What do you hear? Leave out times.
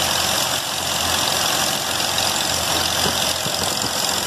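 Farmall 400 tractor's four-cylinder engine idling steadily.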